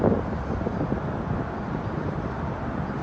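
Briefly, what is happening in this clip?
Steady low rumble of distant road traffic.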